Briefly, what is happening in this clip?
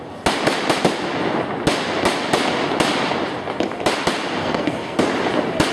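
Aerial fireworks shells rising and bursting in a quick barrage.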